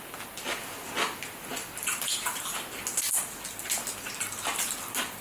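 Boiled shell-on shrimp peeled by hand: a string of small wet crackles and squishes as the sauce-coated shell is pulled off the meat.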